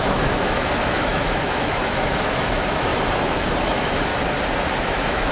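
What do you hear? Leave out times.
Steady rush of wind and road noise inside a moving car's cabin, with no changes in level.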